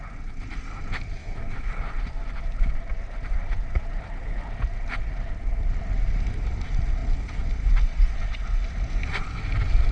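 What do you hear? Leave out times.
Wind rumbling unevenly on a helmet-mounted GoPro's microphone as a bicycle rides along, with scattered clicks and knocks as it rolls over cracked asphalt.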